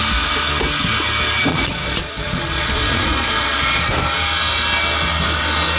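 Ferguson Videostar 3V30 top-loading VCR running with its mechanism exposed: a steady, really noisy whirr from the head drum motor over a low hum. Several sharp clicks come from the tape-transport levers as they are moved by hand, about a half, one and a half and three and a half seconds in.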